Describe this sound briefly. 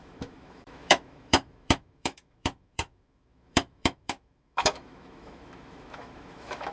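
Sharp metal-on-metal taps and knocks on the pressed-steel body of a 1970s Tonka toy fork lift as its parts are fitted. There are a few scattered knocks.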